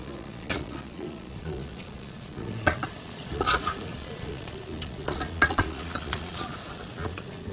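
Battered cauliflower pieces deep-frying in a stainless steel pot of oil, a steady sizzle. A wire spider strainer clinks and scrapes against the pot several times as the pieces are stirred and lifted out.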